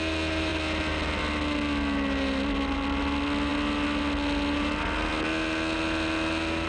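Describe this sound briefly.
Kawasaki Ninja 400's parallel-twin engine running hard at high revs, with wind noise rushing over the microphone. The engine note holds fairly steady for long stretches and jumps abruptly in pitch a few times at gear changes.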